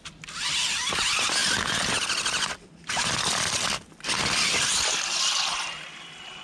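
Electric motors of an amphibious toy RC car whirring as its drum-shaped paddle wheels churn from mud into shallow water, cutting out twice briefly in the middle.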